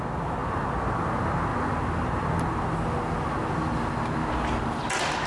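A steady machine-like hum and hiss holding at an even level, with a short sharp rustle or click about four and a half seconds in.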